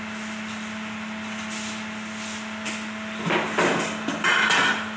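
Steady electric hum of a running stand fan's motor, broken about three and a half seconds in by a few loud clattering knocks, the loudest near the end.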